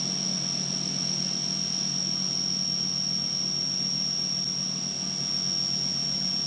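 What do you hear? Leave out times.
CNC vertical mill, a Bridgeport Torq-Cut 22, machining a metal nut blank with a ball end mill under flood coolant: a steady high-pitched whine over a hiss.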